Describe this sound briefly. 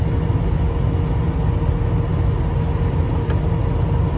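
Steady low rumble of running machinery with a faint steady hum.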